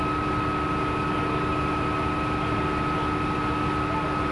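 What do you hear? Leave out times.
Bell OH-13 Sioux helicopter's piston engine and rotor running steadily in flight, heard from inside the open cockpit: a dense, even rumble with a steady high whine over it.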